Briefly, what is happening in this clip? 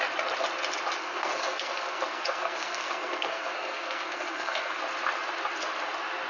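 Broth of Korean braised short ribs (galbi-jjim) bubbling and crackling in an open pot, with scattered light clicks and taps as chopped onion and chili are dropped in by hand.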